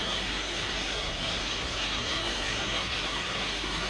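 Steady vehicle rumble: an even, unbroken engine-and-road noise with no distinct events.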